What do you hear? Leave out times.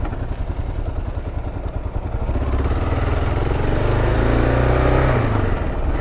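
Motorcycle engine pulling away under acceleration.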